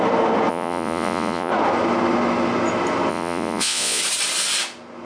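Metal lathe running steadily as a single-point threading tool takes a light finishing pass on a rifle barrel's threaded tenon. About three and a half seconds in comes a loud hiss lasting about a second, then the sound drops away sharply.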